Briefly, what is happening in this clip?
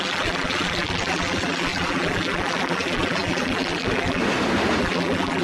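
Freight cars rolling past: covered hoppers and tank cars, a steady rumble of steel wheels on rail with irregular clicks as the wheels cross rail joints.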